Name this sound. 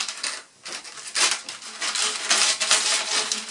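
plastic film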